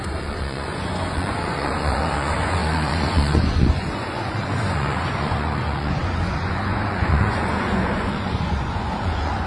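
Steady road traffic noise: vehicles running by with a low engine hum, swelling louder briefly about three and a half seconds in and again past seven seconds.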